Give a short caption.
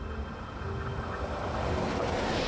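Passenger train passing at speed.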